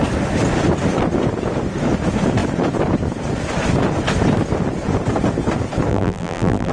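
Train running downhill behind steam locomotive 53808: a steady rumble of wheels on the rails with irregular knocks, and wind buffeting the microphone.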